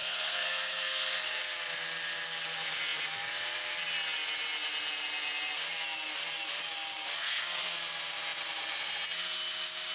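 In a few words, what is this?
angle grinder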